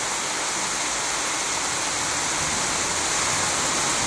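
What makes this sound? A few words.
thunderstorm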